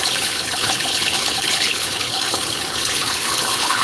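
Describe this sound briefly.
Pieces of fish dropped into hot cooking oil in a pan, sizzling and spattering with a dense hiss full of fine crackles.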